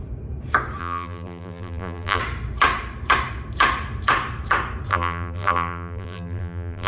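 Ceramic kitchen knife chopping a cucumber on a rigid cutting board: a single cut about half a second in, then a steady run of about eight sharp chops, roughly two a second, and a couple more near the end.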